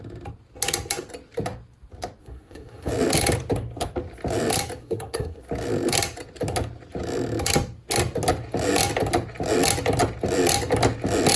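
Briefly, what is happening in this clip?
Odhner Model 8 pinwheel calculator being hand-cranked turn after turn.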